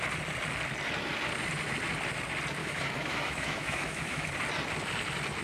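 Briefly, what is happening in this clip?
A 354-plate HHO hydrogen generator running at full output, about 57 amps.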